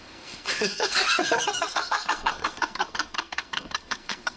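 Two men laughing hard: after a brief quiet moment, a fast, high-pitched run of laughs, ending in a loud outburst.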